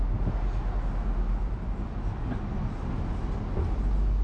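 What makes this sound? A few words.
bus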